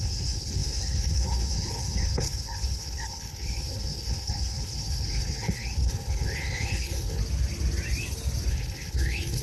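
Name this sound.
ambience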